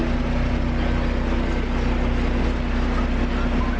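Electric hair clippers buzzing steadily, held close while trimming around the ear.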